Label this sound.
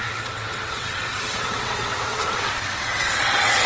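RC car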